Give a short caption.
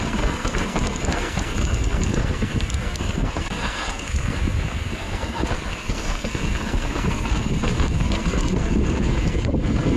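Wind buffeting the microphone of a camera carried on a moving mountain bike, with the bike rattling and clattering over a rough trail.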